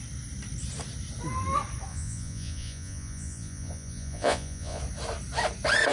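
Chickens clucking faintly over a steady high insect drone, broken by a few sharp knocks of lumber being handled, the loudest near the end.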